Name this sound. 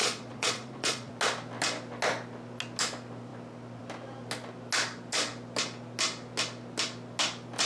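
hand slap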